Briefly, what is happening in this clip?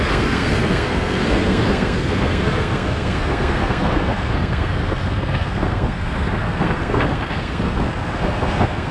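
Wind rushing over the microphone of a moving scooter, a steady loud rumble, with the scooter's engine running beneath it.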